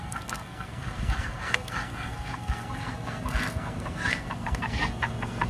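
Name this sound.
duck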